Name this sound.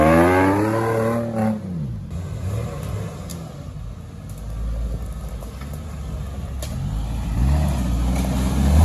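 car engine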